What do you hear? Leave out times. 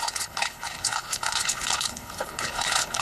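Dog eating from a metal bowl: a quick, irregular run of chewing and lapping clicks, with metal clinks against the bowl.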